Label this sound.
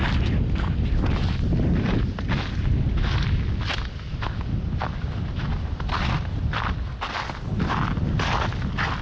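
footsteps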